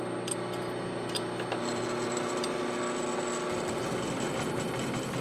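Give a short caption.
Small metallic clicks and scraping as a forged steel plate is handled and its drill chips are picked off.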